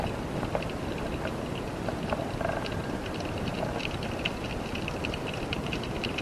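Underwater ambience of the sea: a steady low hiss with irregular, crackling clicks and ticks, several per second, with a few lower knocks in the first half.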